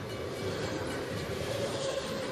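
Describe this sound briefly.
Double-stack intermodal train of container-laden well cars rolling past close by: a steady rumble of wheels on rail, with a steady ringing tone over it.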